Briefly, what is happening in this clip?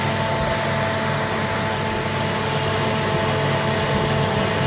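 Fan of a Falcon range cooker's fan oven running with the door open: a steady hum with a few fixed tones.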